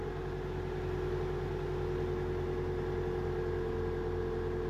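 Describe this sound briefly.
Engine of an AirMan portable air compressor running at a steady low speed, a constant drone with a steady whine on top; the compressor reports this engine speed as a "Low engine rpm" fault.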